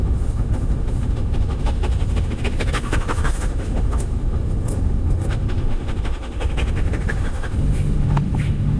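A poodle panting rapidly close by, in quick, breathy strokes. A low steady hum comes in near the end.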